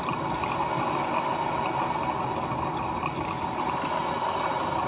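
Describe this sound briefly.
Technivorm Moccamaster drip coffee maker brewing, a steady bubbling gurgle as its heater pushes water up the tube onto the grounds.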